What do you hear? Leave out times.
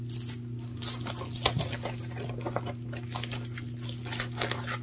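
Thin clear plastic wrapping crinkling and tearing in irregular crackles as it is handled and peeled off laser-cut plywood kit sheets.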